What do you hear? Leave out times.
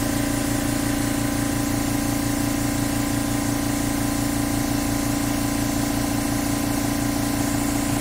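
Small-cup, gravity-fed PointZero airbrush spraying watered-down acrylic paint: a steady hiss of air with a steady hum underneath.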